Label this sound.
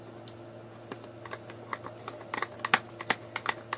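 screwdriver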